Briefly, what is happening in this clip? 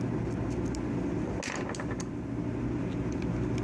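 Small metal clicks and taps of a screwdriver prying a C-clip off the shaft of a Nippon Seiki motorcycle odometer.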